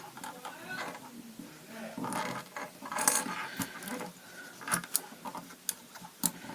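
Close handling noise: small clicks, taps and scratching of wooden pencils, rubber bands and a plastic pen lid being worked by hand, with a few sharper clicks in the second half.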